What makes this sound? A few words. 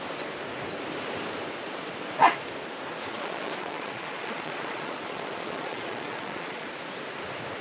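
vehicle engine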